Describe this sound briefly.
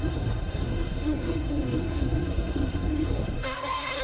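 Bus engine drone and road noise heard from inside the cab while driving on a highway.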